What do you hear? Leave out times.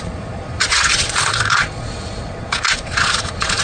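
Hands searching through small bead-making supplies.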